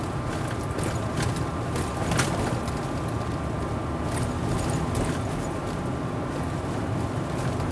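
Car driving slowly, heard from inside the cabin: a steady low rumble of engine and tyres, with a few scattered clicks, the sharpest about two seconds in.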